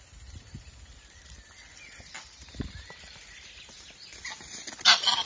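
Footsteps on a dirt path with low wind rumble, then near the end a greylag goose takes off close by in a sudden loud flurry of wingbeats and calls.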